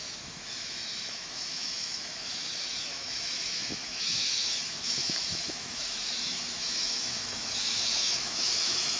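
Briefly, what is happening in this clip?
Narrow-gauge steam locomotive of the Walt Disney World Railroad moving slowly past.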